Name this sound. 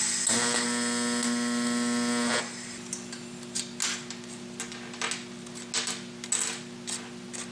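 TIG welder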